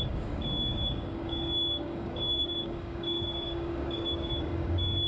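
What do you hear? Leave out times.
Cat 308 mini excavator's diesel engine running.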